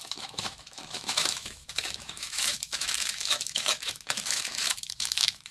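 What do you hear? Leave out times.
Trading-card packaging crinkling and tearing in bursts as sealed boxes and packs are opened by hand, with a few brief pauses.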